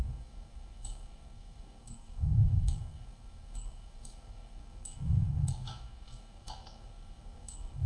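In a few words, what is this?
computer mouse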